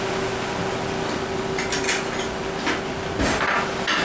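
Near-quiet room with about five light, hard clicks and taps from about one and a half seconds in: the plastic toys of a baby activity gym knocking as a cat paws at them.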